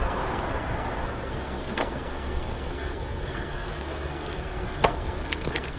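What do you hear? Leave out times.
Wind rushing over the bike-mounted camera's microphone and tyres rolling on pavement while a bicycle is ridden along, with a few sharp clicks and rattles from the bike.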